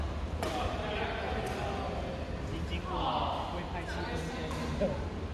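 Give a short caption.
Badminton rackets striking shuttlecocks in irregular rallies across several courts, sharp cracks at uneven intervals mixed with players' footfalls, over continuous chatter echoing in a large sports hall.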